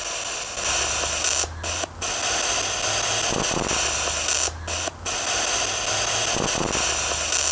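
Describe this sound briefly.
Ghost-hunting spirit box sweeping the FM band.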